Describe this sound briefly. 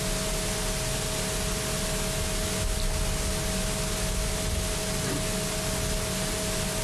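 Room tone: a steady hiss with a faint, even electrical hum.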